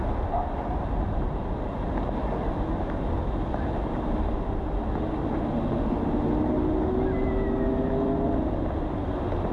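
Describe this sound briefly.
Street traffic: a steady noise of passing cars.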